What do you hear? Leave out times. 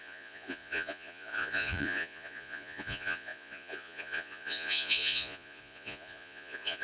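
Light clicks and clinks of make-up items and containers being handled.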